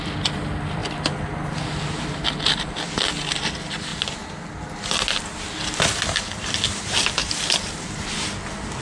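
Scattered small clicks and crackles as a Sabiki rig's paper-and-plastic package is opened and the rig's line is pulled free, over a low, steady hum.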